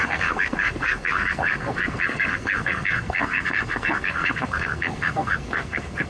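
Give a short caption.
A string of short high calls.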